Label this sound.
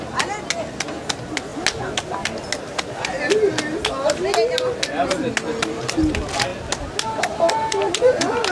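hand clapping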